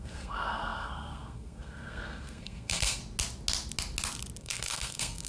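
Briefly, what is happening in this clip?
Plastic glow sticks being bent and cracked close to the microphone, their glass inner vials snapping in quick runs of sharp crackling clicks.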